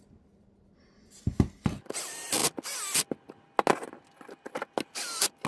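Parts of a model excavator boom being handled and fitted together: a run of sharp clicks, knocks and short scraping rubs of plastic and metal, starting about a second in.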